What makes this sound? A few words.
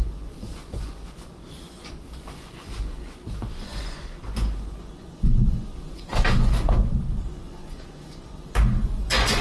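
oven door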